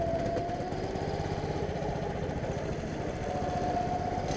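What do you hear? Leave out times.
Go-kart engine running at speed, heard from onboard. Its pitch rises and falls several times over a steady low rumble.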